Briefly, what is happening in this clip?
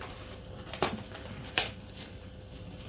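Packaging being handled during an unboxing: plastic wrapping crinkling, with scattered sharp clicks.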